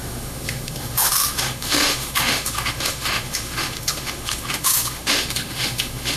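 Crisp black ramen-flavoured potato sticks being bitten and chewed: irregular short, sharp crunches, the strongest about a second and a half, two, and four and a half seconds in.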